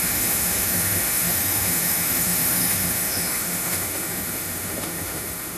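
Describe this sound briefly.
O gauge model goods train moving slowly along the track.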